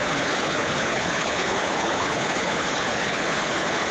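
Ride-on 5-inch-gauge garden railway train rolling along its track, heard from aboard as a steady, even rumble and hiss.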